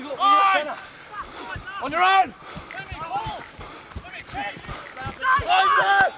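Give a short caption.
Distant rugby league players shouting calls across the field, unintelligible.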